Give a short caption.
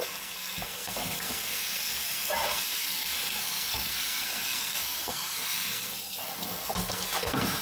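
Water sloshing and splashing in a plastic tub as a potter's wheel splash pan and tools are scrubbed with a sponge, over a steady sound of running water.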